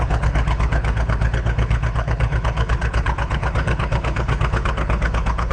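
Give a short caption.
Narrowboat's diesel engine running slowly, with a steady, even beat.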